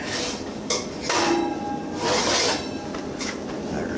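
Metal baking sheet and oven rack being pulled out of an oven: a sliding scrape, then a sharp metallic clank that rings on about one and a half seconds in, then another scrape.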